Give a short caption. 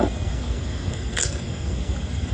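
Pocketknife blade carving into a wooden fireboard.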